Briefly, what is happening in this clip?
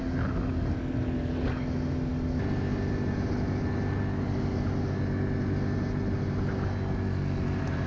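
Off-road vehicle's engine running steadily under way up a dirt hill trail.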